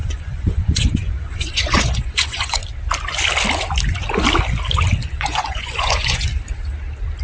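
Feet wading through shallow water, splashing and sloshing with each step, over a steady low rumble.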